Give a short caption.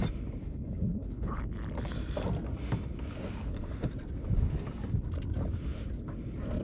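Steady low rumble of wind and water around a small open fishing boat, with scattered light clicks, knocks and scrapes from hands working the gillnet and a plastic can.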